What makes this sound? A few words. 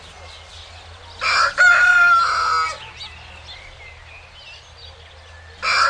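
rooster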